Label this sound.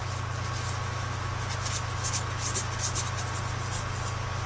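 paintbrush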